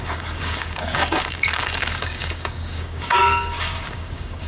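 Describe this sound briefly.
A small metal soil scoop scraping and digging gritty potting soil out of a plastic bucket, with a string of sharp clinks and knocks.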